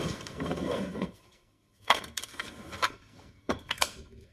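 A drawer full of loose metal coaxial connectors being slid, the connectors rattling for about a second, then several sharp metallic clinks and knocks in the second half.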